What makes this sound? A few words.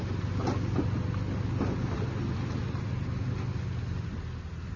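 diesel engine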